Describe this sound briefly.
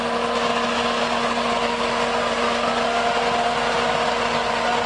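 Crawler tractor's diesel engine running steadily under load as it pulls a large ditching plough through the soil, a constant hum throughout.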